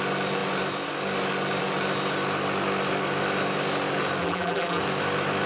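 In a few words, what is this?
bench polisher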